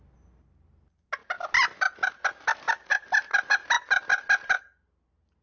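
Recording of a hen clucking, played back after being pitch-shifted up seven semitones in Audacity: a quick, even run of about twenty clucks, some five or six a second, starting about one and a half seconds in and stopping just before the end.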